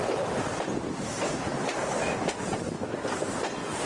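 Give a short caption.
Passenger coach of a steam-hauled train running at speed, heard from its open window: a steady rush of wheel and rail noise with irregular clicks over the rail joints.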